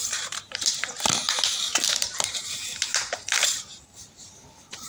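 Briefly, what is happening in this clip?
Cadbury Dairy Milk chocolate bar wrapper being opened by hand: the purple outer wrapper and the inner aluminium foil crinkle and tear as they are unfolded and peeled back.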